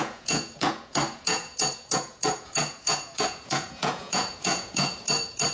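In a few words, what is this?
dent repair tapping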